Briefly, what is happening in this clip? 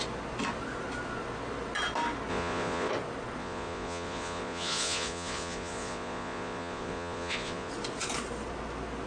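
Hard plastic parts of a Hamilton Beach Big Mouth juice extractor being handled and fitted together.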